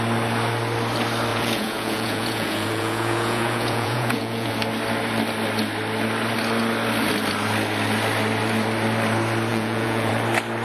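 Bosch Rotak 34R corded electric rotary lawn mower running while it cuts grass: its 1300 W motor gives a steady hum, with a loud even rush from the spinning blade and grass over it.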